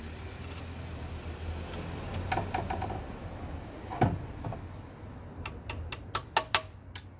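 Metal clinking as a double-row timing chain and its connecting link are handled, then a quick run of about eight light metallic hammer taps with a short ring, about five a second, near the end as the chain's link pin is tapped in. A low steady hum runs underneath.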